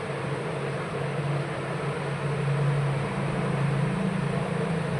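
Steady mechanical hum with an even hiss underneath, with no distinct clicks or other events.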